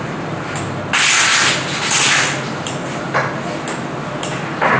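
A knife scraping through layered ruqaq pastry in a baking tray: a few short scraping strokes, the loudest about a second in and just after two seconds, with softer ones later.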